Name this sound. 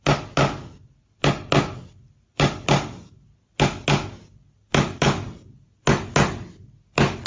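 hammer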